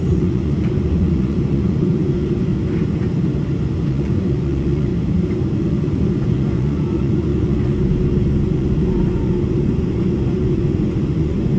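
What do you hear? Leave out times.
Steady low rumble inside the cabin of a Boeing 767-400ER taxiing in at low speed, its twin GE CF6-80C2 turbofans at idle.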